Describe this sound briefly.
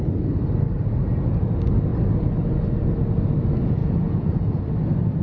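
Steady low roar of jet-airliner cabin noise in flight: engine and airflow noise heard from inside the passenger cabin, with a faint steady hum above it.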